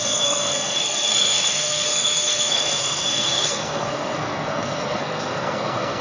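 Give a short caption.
CNC plasma cutting machine's torch cutting a steel plate: a loud, steady hiss with a high whine.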